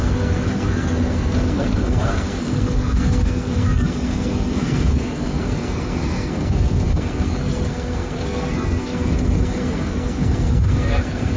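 Wind buffeting the microphone in uneven gusts over a steady low hum.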